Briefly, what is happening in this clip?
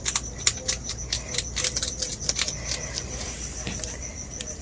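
Striped skunks eating from food bowls.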